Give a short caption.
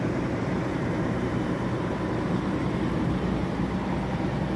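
Claas Lexion 560 combine harvester's diesel engine running steadily, heard up close beside the machine.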